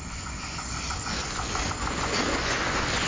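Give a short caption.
Diesel locomotive hauling the Sri Tanjung passenger train, approaching and passing close by on the track.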